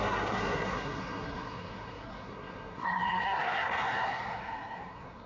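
A box truck speeding by: its engine and road noise come in suddenly and loud, then fade as it pulls away. About two and a half seconds in, tyres screech for about two seconds.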